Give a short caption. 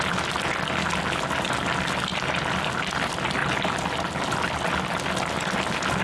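A pot of kimchi and pork-belly stew (kimchi-jjim) bubbling steadily over medium heat, with a constant fizz and crackle of small popping bubbles.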